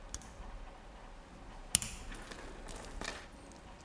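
Stainless steel watch bracelet and case clicking faintly as the bracelet is fitted and handled: one sharp metallic click about one and a half seconds in, then a few softer clicks and rustles.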